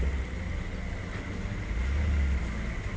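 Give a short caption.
Diesel engines of a bus and a box truck running at low speed as they drive up onto a ferry, a deep rumble with a steady high whine over it.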